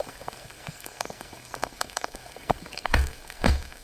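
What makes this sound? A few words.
batoning wood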